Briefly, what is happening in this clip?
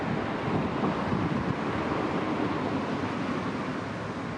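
Street traffic: a car passing close by.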